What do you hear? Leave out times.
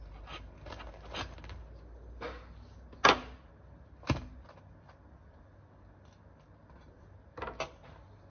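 Kitchen handling of a freshly baked crusty ciabatta loaf as it is cut open: scattered crackly clicks and a few sharp knocks.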